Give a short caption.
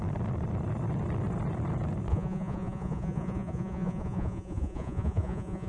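Dense barrage of fireworks shells bursting in quick succession, merging into a continuous loud rumble.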